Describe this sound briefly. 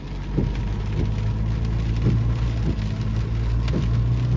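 Car driving on a wet road, heard from inside the cabin: a steady low engine and road drone with a few faint knocks.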